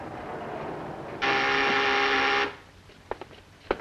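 An electric buzzer sounds once, a steady rough buzz of a little over a second that cuts in and off sharply, after a soft rising hiss; a few light clicks follow near the end.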